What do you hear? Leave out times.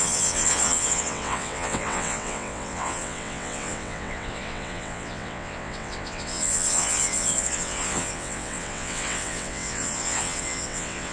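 Insects chirring.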